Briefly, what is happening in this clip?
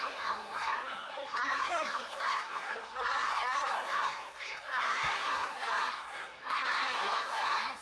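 Ringside crowd of spectators, many of them children, shouting and yelling in repeated surges, with many voices overlapping.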